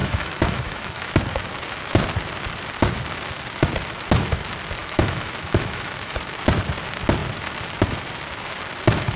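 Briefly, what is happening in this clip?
Aerial fireworks shells bursting.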